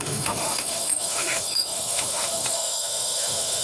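About five sharp metal clinks of a hand tool against the steel hub of a bulldozer's track idler, all in the first two seconds, the loudest just after one second and just before two seconds.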